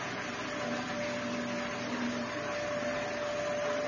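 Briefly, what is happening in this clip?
Neycer toilet flushing.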